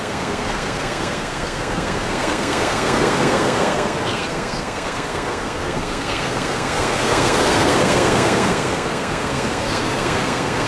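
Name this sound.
wind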